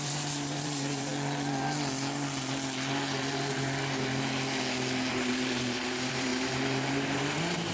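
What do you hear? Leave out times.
A diesel semi tractor pulling a weight-transfer sled at full throttle.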